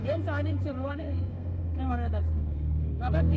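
A woman speaking Telugu in short phrases, with a pause and a louder burst near the end, over a steady low rumble.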